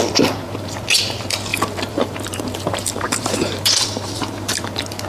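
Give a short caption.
Close-miked eating of braised duck heads: many small sharp crunches and mouth clicks from biting and chewing meat and cartilage.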